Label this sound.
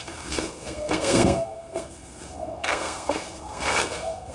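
broom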